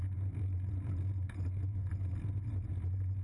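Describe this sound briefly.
Steady, loud low rumble of a bicycle rolling over wet pavement, the road vibration and wind picked up by a camera clamped to the bike's seat post. It holds an even drone throughout, with no distinct events.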